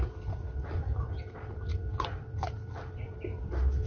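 Crisp unripe green mango being bitten and chewed close to the microphone, with two sharp crunches a little past halfway through.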